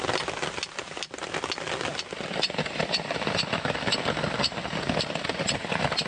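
Flint and steel being struck by hand: a steel striker scraped sharply down a flint again and again, about twice a second at an uneven pace, throwing sparks. The strikes sit over a steady rushing background.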